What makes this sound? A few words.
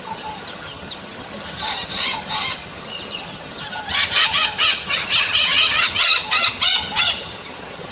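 parrot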